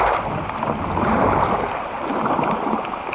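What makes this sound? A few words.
kayak paddle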